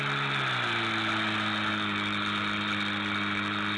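Portable fire pump's petrol engine running loud and steady, dropping to a lower, steady engine speed about a second in, with a steady rushing hiss alongside.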